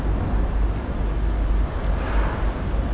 Collégiale Saint-Martin, Angers, France - (607) Church square before noon
Church square before noon; ORTF recording.
recorded with Sony D100
sound posted by Katarzyna Trzeciak
France métropolitaine, France, 23 August 2019